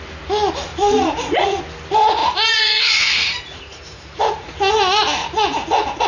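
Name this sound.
baby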